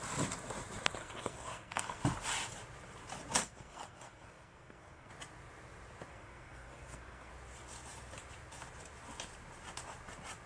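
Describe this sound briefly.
Cardboard carton being cut open and unpacked by hand: scattered short scrapes, taps and rustles as the plastic packing strap and tape are cut and the flaps are pulled back.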